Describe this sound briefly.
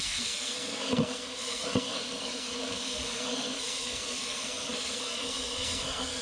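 Handheld plasma cutter cutting a hole through square steel tubing: a loud, steady hiss of the arc and air.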